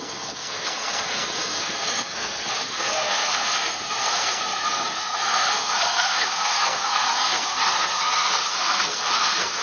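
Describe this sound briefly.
Merchant Navy class steam locomotive 35028 Clan Line hissing steam steadily as it starts away slowly.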